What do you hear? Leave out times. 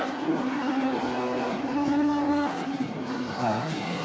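Autocross race cars at full throttle: loud engines revving up and falling back repeatedly through gear changes, several heard together.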